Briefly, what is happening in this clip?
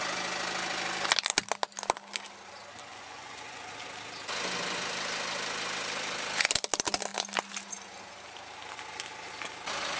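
A car's engine running at low speed as its tyre rolls over plastic toy vehicles.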